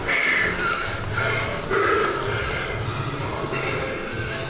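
A man taking two short, forceful breaths, about half a second and two seconds in, as he gets ready to bench press.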